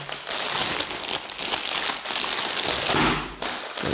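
Clear plastic packaging around a folded dress piece crinkling and crackling as hands press and work it open, with one sharp, louder crackle about three seconds in.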